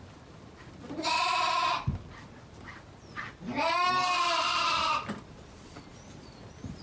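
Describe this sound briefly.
Lambs bleating.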